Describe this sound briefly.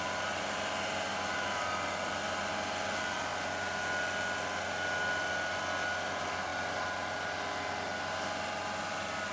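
Engine of a Layton Remote-Trax tracked mobile-home mover running steadily under load as it pushes a manufactured home into place.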